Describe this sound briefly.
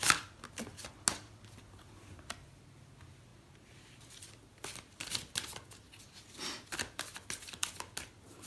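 Tarot cards being shuffled and dealt out by hand: an irregular run of crisp snaps and flicks.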